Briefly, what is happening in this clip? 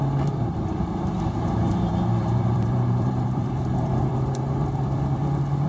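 A car heard from inside its cabin at motorway speed: an engine hum over heavy tyre and wind noise.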